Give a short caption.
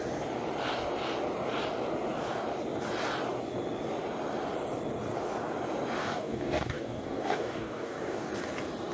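Handheld butane torch flame running steadily as it scorches pine log slices.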